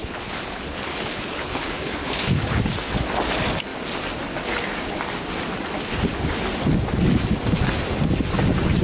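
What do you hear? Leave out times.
Wind buffeting the camera microphone.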